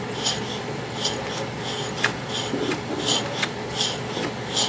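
SnoTek snow blower's fuel primer being pumped by hand, a soft puff about every 0.7 seconds with a couple of sharp clicks in between. Pumping the primer makes fuel leak.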